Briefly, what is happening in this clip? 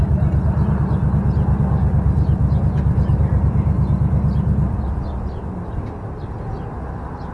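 A Harley-Davidson V-twin engine idles with a fast, even, lumpy beat.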